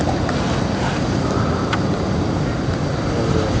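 Steady low rumble of wind on the microphone, with a couple of faint clicks.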